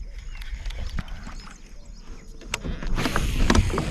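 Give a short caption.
A cast with a baitcasting reel.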